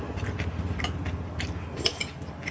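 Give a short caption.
Metal spoons clinking and scraping on plates of khichuri while eating.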